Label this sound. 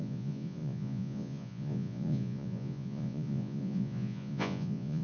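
drum roll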